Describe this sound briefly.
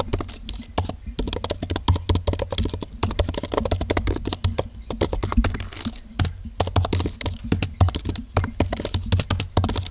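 Close-miked ASMR trigger sounds: a dense, irregular run of crackling and scratching from something handled right at the microphone, with a deep rumble underneath.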